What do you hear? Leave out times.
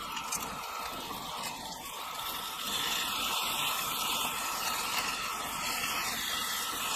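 Bacon sizzling and spitting in a cast-iron skillet over a vintage Coleman 502 gasoline camp stove, a steady frying hiss with small pops.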